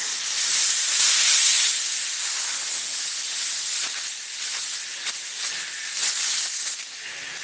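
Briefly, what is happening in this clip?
Plasma cutter cutting steel, a loud steady hiss of air and arc that wavers as the torch works.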